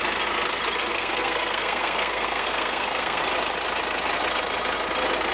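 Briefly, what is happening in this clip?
GAZ-3309 garbage truck's four-cylinder MMZ D-245 diesel engine idling steadily, with diesel clatter.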